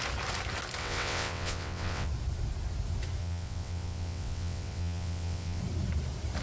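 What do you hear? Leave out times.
Rustling and crinkling handling noise, irregular and on and off, as a bag of soil is handled and straw and soil are worked by hand around the base of potato plants in a straw-lined raised bed.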